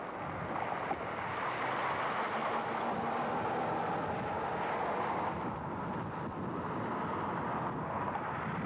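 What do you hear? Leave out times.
Steady rushing noise of strong storm wind on a camcorder microphone.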